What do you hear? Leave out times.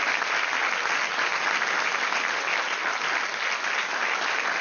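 Audience applauding steadily, a dense, even clapping that holds throughout.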